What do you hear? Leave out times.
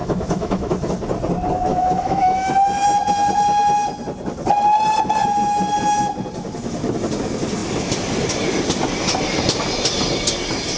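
Ex-GWR steam locomotive working a passenger train: a fast run of exhaust beats.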